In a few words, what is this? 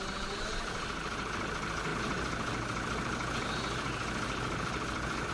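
tractor engine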